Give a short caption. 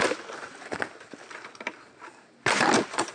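Rotten, dry bamboo being broken apart.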